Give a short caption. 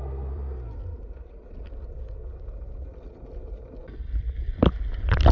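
Galvanized steel anchor and its chain being handled at the side of a small aluminum boat.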